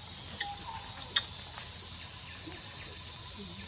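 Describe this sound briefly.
Steady, high-pitched shrilling of an insect chorus.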